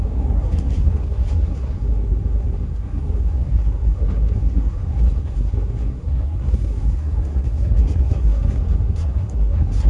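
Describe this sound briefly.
A vehicle travelling along a road: a steady low rumble of road and wind noise with a faint engine hum that drifts slowly in pitch.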